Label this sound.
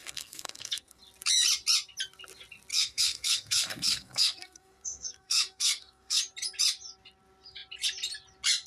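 bird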